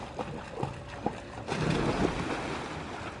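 A person jumping into a swimming pool: a few quick footfalls on the wooden deck, then a big splash about one and a half seconds in, followed by water sloshing as it settles.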